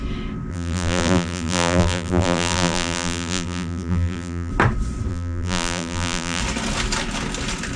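Supplies being handled on a kitchen counter: faint rustling with a few light knocks, the sharpest about four and a half seconds in, as a small plastic mica jar is set down on the counter.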